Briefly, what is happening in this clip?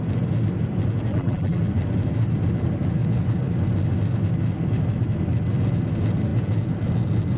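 Jet airliner's engines heard from inside the cabin during the takeoff roll.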